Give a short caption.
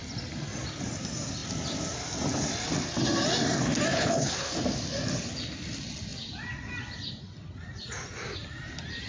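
Traxxas X-Maxx 8S electric RC monster truck driving over grass, its brushless motor and drivetrain whining up and down as it accelerates and slows.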